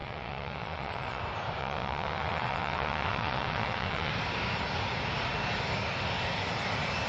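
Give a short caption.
Four-engined Boeing 747-400 jet airliner on final approach to land.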